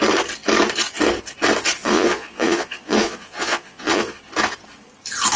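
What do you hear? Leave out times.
Ice being bitten and chewed close to the mouth.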